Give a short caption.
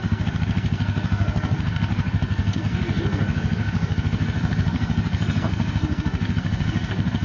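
Quad bike (ATV) engine running steadily at low revs with a fast, even pulse, as the quad crawls slowly uphill through long grass.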